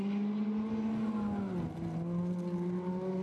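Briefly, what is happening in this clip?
Suzuki Swift rally car's engine being revved up and down continuously as it is driven hard through tight turns and slaloms.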